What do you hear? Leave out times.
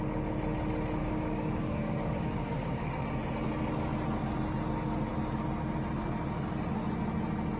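2004 International 5500i concrete mixer truck's diesel engine idling steadily.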